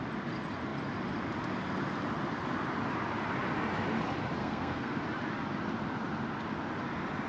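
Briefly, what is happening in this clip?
City street traffic: cars passing close by one after another, their tyre and engine noise swelling and fading over a steady background hum of traffic.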